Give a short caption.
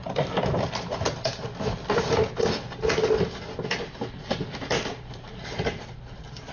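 Cardboard toy box with a plastic window being handled and slid into its cardboard outer sleeve: irregular scraping, rustling and light taps of card and plastic.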